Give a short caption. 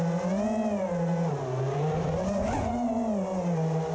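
FPV quadcopter's brushless motors and propellers whining, the pitch rising and falling in repeated swells as the throttle is worked.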